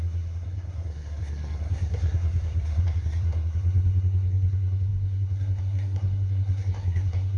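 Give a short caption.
Diesel locomotive hauling the V-train tourist train past at low speed, its engine running with a heavy low drone.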